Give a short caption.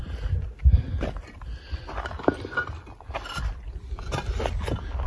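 Wind buffeting the microphone in uneven low gusts, with footsteps scuffing on sandstone and loose rock and a few sharper knocks.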